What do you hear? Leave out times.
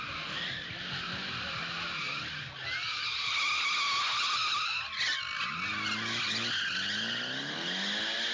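Nissan S13 drift car's rear tyres screeching in repeated swells as it flicks side to side through the cones, the rear tyres almost bald. Its turbocharged SR20DET four-cylinder revs up and down beneath the screech.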